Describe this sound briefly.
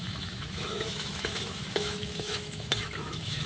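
Sautéed garlic and onion sizzling in a pan on the heat while being stirred.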